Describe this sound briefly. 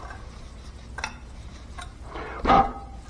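Metal hand tools and pipe parts being handled.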